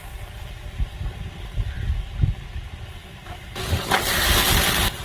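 Raw goat meat dropped into hot cooking oil with browned onion, garlic and whole spices in a large aluminium pot. About three and a half seconds in it hits the oil and sets off a sudden loud sizzle that lasts a second or so, then eases. Before that there is only a faint low rumble.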